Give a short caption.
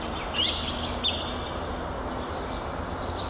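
Several songbirds singing, short high chirping and trilling phrases overlapping one another over a faint steady background hiss.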